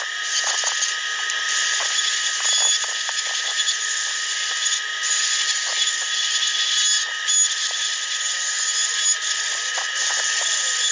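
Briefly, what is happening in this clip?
A high-speed rotary grinding tool with a long burr cutting inside a cast-iron port of a Lincoln V12 flathead block: a steady high whine with scratchy grinding that dips and swells as the bit bears on the metal.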